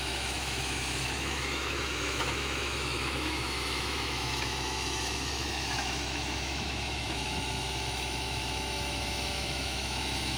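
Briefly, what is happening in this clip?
Hitachi hydraulic excavator's diesel engine running steadily as it works.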